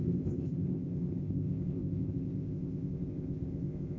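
Steady low rumble of an airliner cabin during the climb after takeoff: engine and airflow noise heard from inside the plane.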